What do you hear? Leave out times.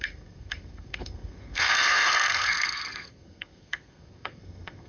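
Die-cast metal model cars being handled in a cardboard box, giving scattered small clicks and clacks as they are picked up and their opening doors are moved.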